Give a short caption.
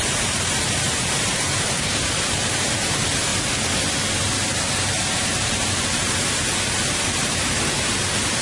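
Steady, even rushing noise with a faint low hum, from industrial machinery running.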